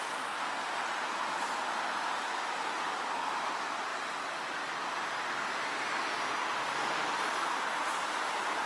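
Road traffic on a busy city street: a steady wash of tyre and engine noise from passing vehicles, with a van and a flatbed lorry going by close at the start, swelling slightly about two-thirds of the way through.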